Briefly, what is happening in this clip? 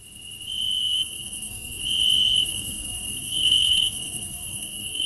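Cricket chirping.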